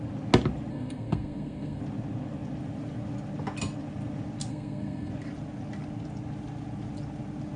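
Chicken taquitos frying in hot oil: a steady bubbling sizzle. A sharp click comes about half a second in, with a few lighter clicks later.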